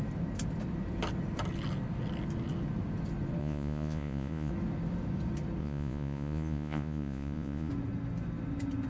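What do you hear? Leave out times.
Steady rumble of an Airbus A320's CFM56 turbofans at taxi idle, heard from inside the cabin.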